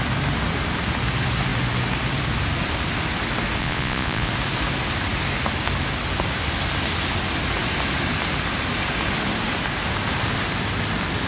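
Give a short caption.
Steady rain falling on wet ground and puddles.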